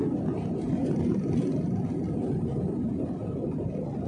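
Steady cabin rumble of a jet airliner on its takeoff roll, engines at takeoff thrust as it accelerates down a wet runway, heard from a window seat over the wing.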